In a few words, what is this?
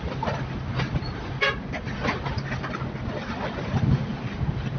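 horn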